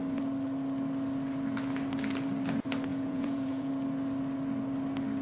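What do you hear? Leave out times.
Imitation wartime radio jamming: a steady buzzing tone over hiss with scattered static crackles.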